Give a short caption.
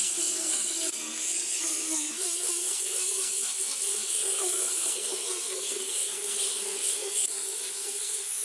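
Angle grinder with a sanding disc on a rubber backing pad, running with a steady whine while the disc sands across wooden boards with a hiss.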